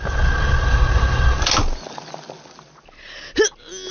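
Glass marble shot in a game of marbles: a single sharp click a little before halfway, over a low steady rumble of background ambience. It is followed by a pause and one brief short sound near the end.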